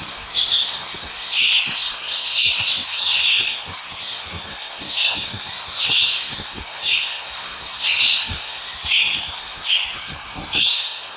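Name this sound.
bird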